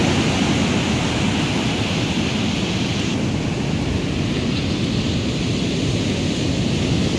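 Ocean surf breaking along the shore, heard as a steady rush mixed with wind buffeting the microphone; the higher hiss eases a little about three and a half seconds in.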